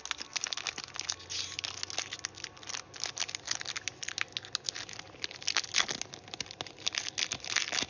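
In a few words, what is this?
foil wrapper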